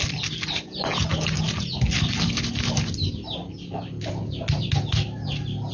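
Stone pestle grinding chillies, garlic and shallots in a stone mortar (ulekan and cobek): a run of scraping and small knocks of stone on stone, with a few sharper knocks near the end.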